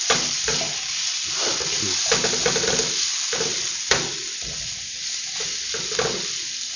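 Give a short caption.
Diced onion, red pepper and broccoli sautéing in a nonstick skillet: a steady sizzle, with the irregular scrape and tap of a spatula stirring them against the pan.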